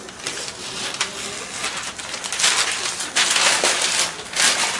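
Newspaper masking and tape being peeled off a car window and crumpled up by hand, in a series of rustling, crackling bursts that are loudest in the second half.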